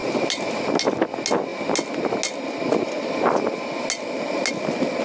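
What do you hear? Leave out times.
Blacksmith's hand hammer striking steel on an anvil while forging.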